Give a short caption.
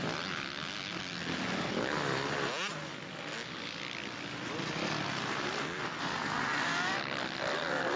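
Several motocross bikes racing, their engines revving up and falling away, with more than one engine heard at once.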